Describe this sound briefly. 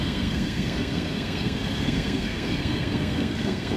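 Freight train of steel coal hopper cars rolling past close by: a steady rumble of wheels on rail, with clickety-clack as the wheels cross the rail joints.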